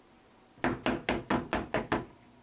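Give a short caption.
Chunks of white chocolate dropping into a stainless steel bowl: a quick run of about seven sharp clicks.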